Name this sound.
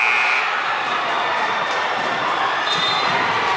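buzzer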